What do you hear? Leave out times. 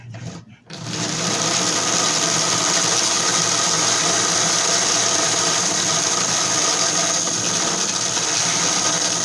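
Electric motor of a flood-damaged Lionel 1065 toy-train locomotive.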